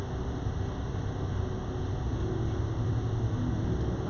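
Steady low rumble of background noise with a faint hum, no distinct events.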